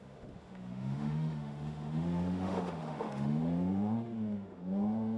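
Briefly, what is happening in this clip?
Ford Fiesta ST rally car engine revving hard as it passes and pulls away.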